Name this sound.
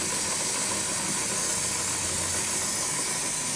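vacuum mixer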